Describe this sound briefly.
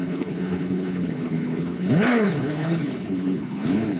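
Motorcycle engine revved hard over and over during stunt riding, its pitch swooping up and falling back again and again.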